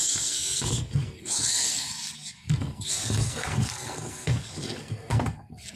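A child's mouth-made explosion noises, three hissing "kshh" bursts in the first four seconds, over dull thumps from plush toys being knocked about and the phone being handled. A sharp knock comes about five seconds in.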